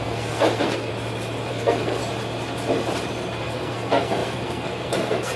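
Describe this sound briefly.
Setsugekka ET122 diesel railcar running along the line, seen from the cab: a steady low engine drone.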